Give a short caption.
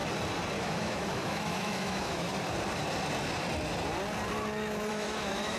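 Several two-stroke chainsaws running and being revved together, their engine notes rising and falling in pitch over a steady idling hum.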